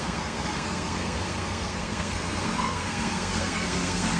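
Steady road traffic noise with the low hum of a vehicle engine running.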